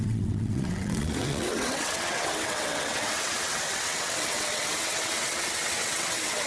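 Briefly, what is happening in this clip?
Camaro ZL1's supercharged 6.2-litre V8 running low.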